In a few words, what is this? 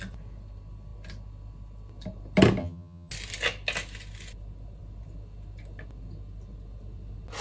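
food preparation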